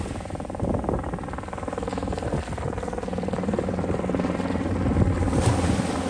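Small aircraft flying overhead: a steady engine drone with a rapid pulsing buzz, growing louder toward the end. Surf washes ashore and wind buffets the microphone underneath.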